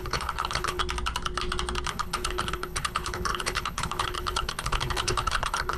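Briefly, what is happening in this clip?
Fast, continuous typing on a Varmilo VA87M tenkeyless mechanical keyboard with Gateron Black linear switches and stock PBT keycaps: a dense run of keystrokes with a few brief pauses.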